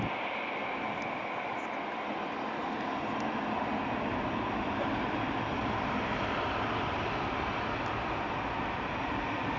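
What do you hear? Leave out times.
Boeing 777-300ER's twin GE90-115B turbofan engines running.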